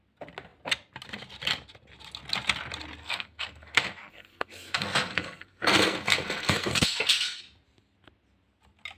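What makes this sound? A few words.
handling noise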